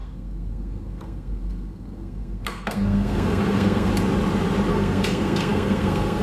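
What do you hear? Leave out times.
Damp laundry being pulled from a front-loading washing machine's steel drum and moved to a tumble dryer, with scattered clicks and knocks of doors and buttons.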